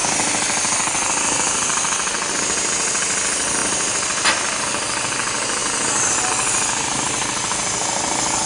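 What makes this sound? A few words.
sewing machine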